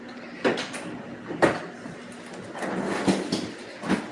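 Kitchen drawer being slid and rummaged: a few sharp knocks and clicks of things moved inside it, with a low sliding rumble about three seconds in.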